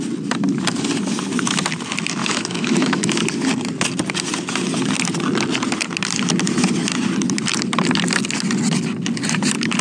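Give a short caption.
Brown paper bag of pistachios crinkled and rustled by hands, a dense, irregular crackling, over a steady low background rumble.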